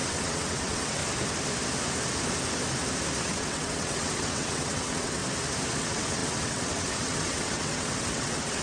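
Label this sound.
hiss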